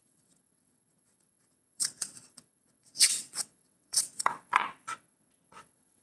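Masking tape being pulled off its roll in a series of short rips, starting about two seconds in, with one last short rip near the end.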